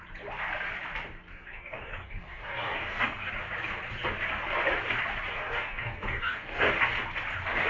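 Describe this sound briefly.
Booted feet wading and treading in a full bathtub.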